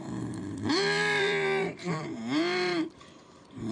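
A person's voice making engine noises for a toy monster truck: a long, steady held tone about a second in, then a shorter one that swoops up and back down, and another starting near the end.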